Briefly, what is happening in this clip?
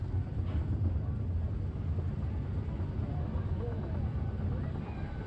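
Junior roller coaster train climbing the lift hill: a steady low rumble of wheels and lift mechanism running on the track.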